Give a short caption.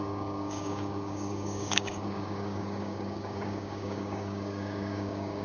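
Domestic stairlift's electric drive motor running steadily as the chair travels down the staircase rail, a constant electric hum.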